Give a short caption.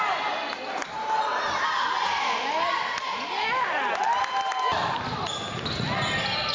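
Basketball game on a hardwood gym floor: sneakers squeaking in short rising-and-falling chirps, a ball bouncing, and spectators' voices throughout. The gym hall echoes.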